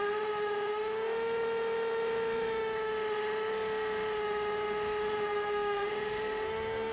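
Whine of a QAV250 racing quadcopter's four brushless motors and propellers in flight, heard close up from the onboard camera: a steady, loud whine of several tones whose pitch wavers briefly near the start and shifts again near the end.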